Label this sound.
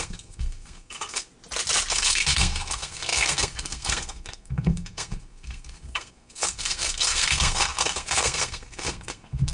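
card pack wrapper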